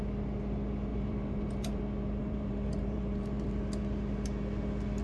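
Rollback tow truck's engine running steadily with a constant hum. A few scattered sharp metallic clicks come from the wheel-strap ratchet and hook as it is handled on the steel deck.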